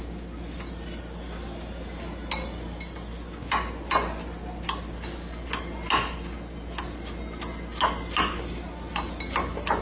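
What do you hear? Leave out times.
Metal spoon clinking against a cut-glass bowl while stirring crushed cookie crumbs with melted butter.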